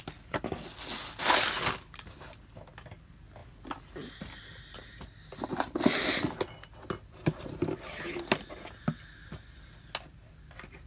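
Rustling, crinkling and handling noise close to the microphone, with scattered clicks and knocks, as someone moves about in the dark.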